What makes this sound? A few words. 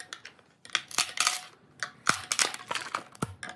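sander, hammer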